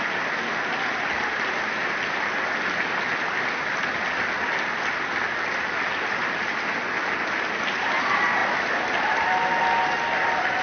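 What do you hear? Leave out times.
Sustained applause from a standing concert audience.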